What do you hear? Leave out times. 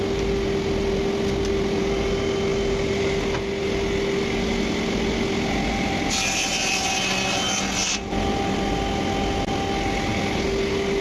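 A sliding table panel saw runs steadily with a constant motor hum.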